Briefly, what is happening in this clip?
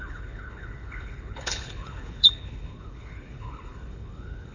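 Several songbirds chirping and calling.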